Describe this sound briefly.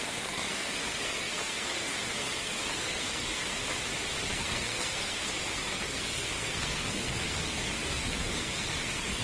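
Steady rain falling during a night thunderstorm, an even hiss.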